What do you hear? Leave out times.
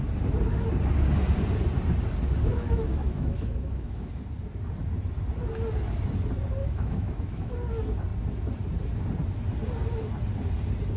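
Steady low engine and road rumble of an intercity bus heard from inside the cabin while it drives on a wet road.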